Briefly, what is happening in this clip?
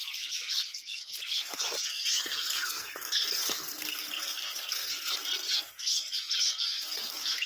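Many small finches chirping and calling together, a dense, continuous high-pitched chatter.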